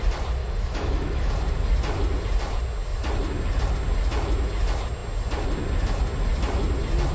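Film soundtrack: a deep, steady rumble with sharp strokes at an even pulse, a little over two a second.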